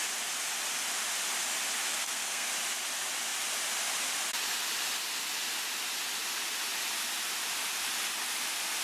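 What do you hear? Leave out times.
Small cascading waterfall, shallow water rushing and splashing over rock ledges into a pool: a steady, even rush whose tone shifts slightly a few times.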